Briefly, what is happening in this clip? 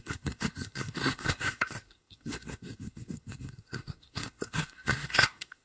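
Pressed eyeshadow being scraped and crumbled out of a palette's pans with a small hand tool: a dense run of rapid scratchy scrapes and crunches.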